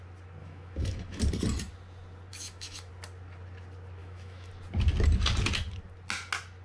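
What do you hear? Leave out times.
Small fishing-reel parts and hand tools being handled during disassembly: scattered light clicks and taps.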